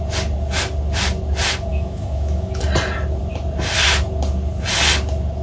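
Soft, short puffs of air, a quick run of them at first and then three longer ones about a second apart, over a faint steady hum.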